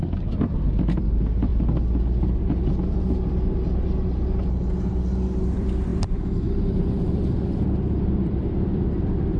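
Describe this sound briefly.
A ute's engine and cab noise while driving over a paddock: a steady low drone with occasional knocks and rattles.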